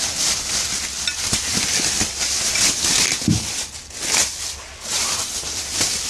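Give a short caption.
Clear plastic bag crinkling and rustling as it is handled around a compressor piston block, an irregular run of sharp crackles.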